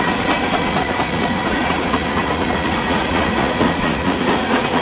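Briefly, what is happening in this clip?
Empty open-top coal hopper cars of a freight train rolling past, their wheels clicking and clacking over the rail joints in a steady stream.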